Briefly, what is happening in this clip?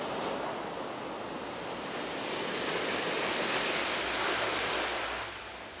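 Ocean surf breaking on a rocky shore.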